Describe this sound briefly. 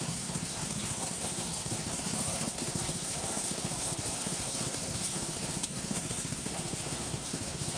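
Dense, continuous splashing of many fish thrashing in the shallow water of a drawn-in seine net. A steady low motor hum runs underneath.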